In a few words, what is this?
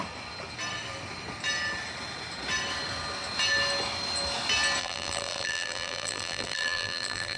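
steam locomotive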